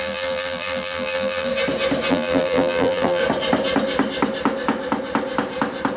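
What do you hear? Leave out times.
Pneumatic forging hammer running.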